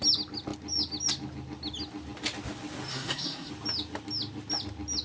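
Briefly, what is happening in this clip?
Domestic chicks peeping over and over.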